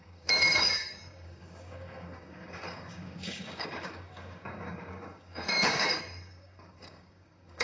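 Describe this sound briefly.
Komatsu PC200-class hydraulic excavators working rock.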